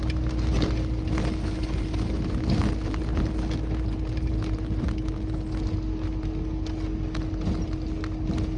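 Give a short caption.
Vehicle engine running and the body rattling and knocking over a bumpy dirt track, heard from inside the cabin.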